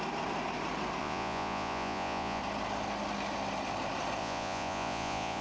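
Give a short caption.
Alstom diesel-electric locomotive running loud and steady as it rolls alongside the platform, with the rumble of the train on the rails.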